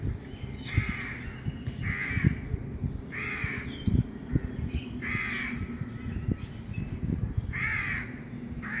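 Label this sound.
crow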